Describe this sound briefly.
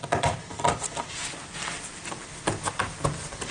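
A fingernail picking and scratching at the edge of a paper label stuck on a plastic shampoo bottle: irregular small clicks and scrapes, over a low hum that fades in and out.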